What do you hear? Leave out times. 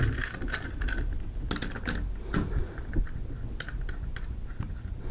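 Small plastic meter parts and screws being handled and fitted together by hand: scattered light clicks and taps of plastic.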